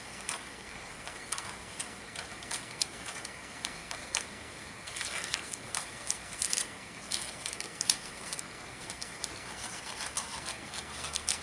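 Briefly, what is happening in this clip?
Paper origami units rustling and crackling as they are handled and their flaps tucked together: a stream of irregular crisp clicks and crinkles.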